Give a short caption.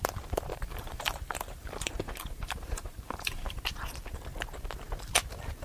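Close-miked mouth sounds of eating chicken curry with rice: wet chewing and lip smacking, a dense run of irregular clicks and squelches.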